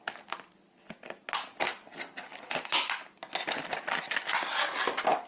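Stiff clear plastic blister packaging being handled and pried open, giving a run of sharp clicks and crinkles that grows busier in the second half.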